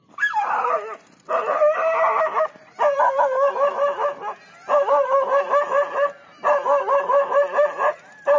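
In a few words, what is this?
dog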